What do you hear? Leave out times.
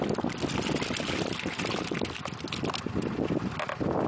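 Water splashing and dripping as netfuls of roach are scooped from a tank and tipped from a landing net into a tub of water, over steady wind noise on the microphone.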